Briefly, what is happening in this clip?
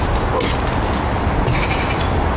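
Mattock blade chopping into the soil of a raised bed: about seven sharp, irregularly spaced strikes.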